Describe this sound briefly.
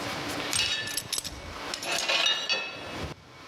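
MIG welder striking tack welds on steel angle-iron frame corners: three bursts of crackling, sizzling arc.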